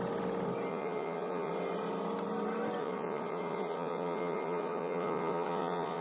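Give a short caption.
Hitachi ZX125W wheeled excavator's diesel engine running steadily, heard from inside the cab, with a steady whine whose pitch lifts slightly a few times as the boom and bucket are worked.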